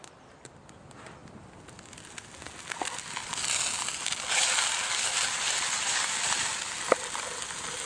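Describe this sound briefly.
Trout frying in a pan over a campfire.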